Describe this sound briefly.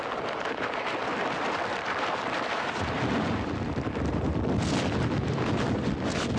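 Demolition of an old tenement building.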